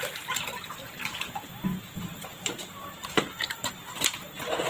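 Water splashing and sloshing as a hooked bawal (freshwater pomfret) thrashes at the surface of a shallow pond and is drawn into a landing net, with scattered sharp clicks and knocks.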